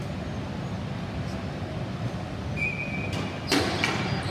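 Ball hockey faceoff: steady hall hum, a short squeak nearly three seconds in, then a sharp clack of sticks and ball a little later, with a second smaller clack right after.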